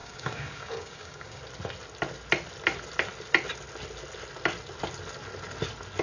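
Wooden spatula stirring sliced onions in sauce in a nonstick frying pan: scattered sharp knocks and scrapes of the spatula against the pan, most of them in the middle, over a low, steady sizzle.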